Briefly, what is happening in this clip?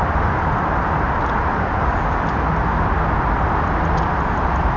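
Steady outdoor background noise: an even rushing hiss over a low rumble, with a few faint ticks.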